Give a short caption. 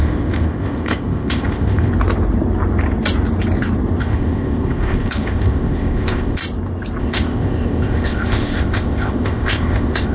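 Close-up eating sounds: chewing and wet mouth clicks and smacks as chicken and biryani rice are eaten by hand, scattered at irregular intervals.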